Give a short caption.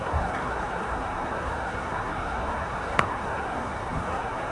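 A steady, distant rumble of jet engines from a taxiing airliner at idle thrust.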